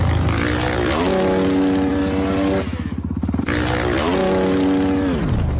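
Motorcycle engine revving hard, loud: the pitch climbs and holds high, twice, and falls away near the end.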